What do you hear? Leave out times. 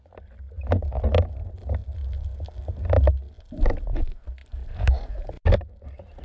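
Muffled underwater sound heard through a camera housing.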